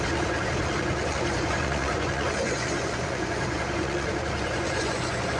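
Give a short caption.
Mahindra 575 DI tractor's diesel engine running steadily under load as it drives a Dharti Mitra paddy thresher. The thresher drum whirs as bundles of rice stalks are fed in and threshed.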